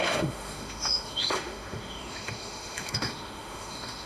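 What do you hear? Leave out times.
Birds chirping, with a few light knocks as the hole saw is seated on the plywood.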